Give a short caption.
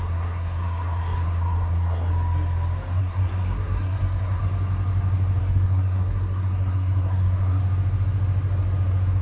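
Diesel engine of a British Rail Class 142 Pacer railbus, heard from inside the carriage, running with a steady low drone.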